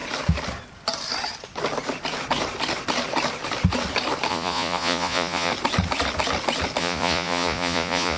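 Wire whisk beating flour into duck egg batter in a stainless steel bowl: rapid, steady clicking strokes of the wires against the metal, with a short pause about a second in and a few dull knocks.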